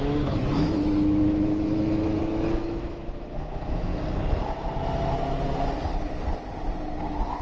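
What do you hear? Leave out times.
Motorcycle engine pulling away.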